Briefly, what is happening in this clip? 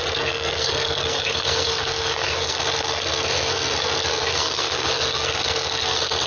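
Cummins ISB6.7 inline-six diesel of a transit bus running steadily at low revs, heard from inside the passenger cabin, with a steady whine over the even low engine beat.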